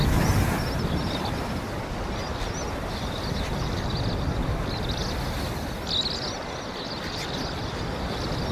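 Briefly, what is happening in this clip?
Outdoor nature ambience: a continuous high chirping chorus.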